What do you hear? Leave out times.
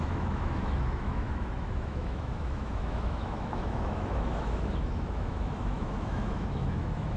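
City street traffic noise.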